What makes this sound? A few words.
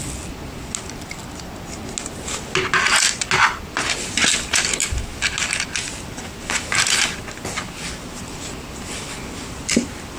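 plastic bricks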